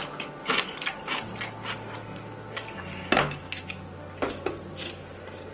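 Irregular sharp clicks and crackles of a crisp deep-dish pizza crust being torn apart and handled with plastic-gloved hands, with crinkling of a hot sauce packet being torn open near the end.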